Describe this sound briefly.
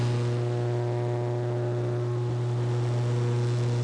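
Turboprop airliner's engines and propellers at takeoff power during the takeoff roll and climb, heard from inside the cabin beside the propeller.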